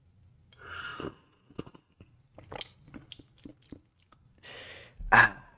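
A man sipping a drink from a mug close to a microphone: a slurping sip, then a run of small swallowing and mouth clicks, and a breathy exhale ending in a short satisfied sigh near the end.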